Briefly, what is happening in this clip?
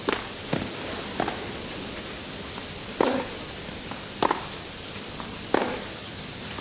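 Tennis rally.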